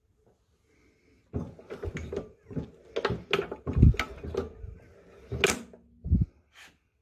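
Nelson Brothers hit-and-miss engine turned over by hand at the flywheel: an irregular run of metallic clicks, snaps and knocks from its mechanism. It starts about a second in and stops about six and a half seconds in.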